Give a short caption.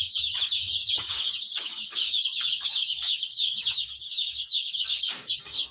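A brood of about a hundred kampung chicks (Indonesian native chickens) peeping constantly in a dense, high-pitched chorus.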